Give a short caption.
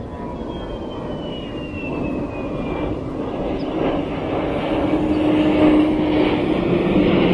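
Micro FPV quadcopter's Airblade 1404 brushless motors and propellers whirring in flight.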